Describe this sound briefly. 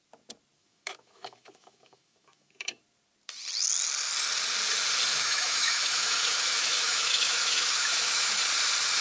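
Electric drill spinning a small sandpaper drum mounted on a rivet mandrel.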